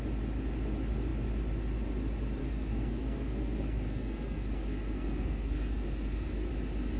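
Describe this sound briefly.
Tecnam P2002's Rotax 912 flat-four engine and propeller droning steadily in the cockpit during the approach, with a faint steady high whine over it.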